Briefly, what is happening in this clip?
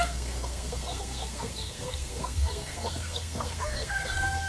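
A flock of free-range village chickens clucking.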